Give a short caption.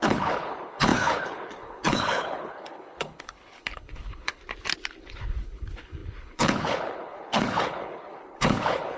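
Semi-automatic pistol shots fired in two strings.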